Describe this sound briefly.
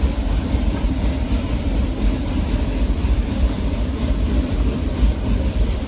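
Steam locomotive working with quick, regular exhaust beats over a steady low rumble and hiss.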